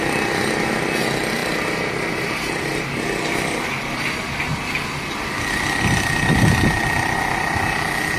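Steady city traffic noise from the seafront avenue below, a low hum with a thin, steady high tone over it, and a louder rumble about five and a half to six and a half seconds in, like a heavier vehicle passing.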